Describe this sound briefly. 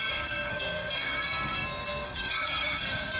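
A 1923 ALCO-built steam locomotive ringing its bell in a steady rhythm.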